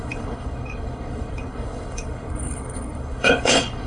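Two sharp clinks near the end as a small ceramic bowl is set down on a dish, over a faint steady hum.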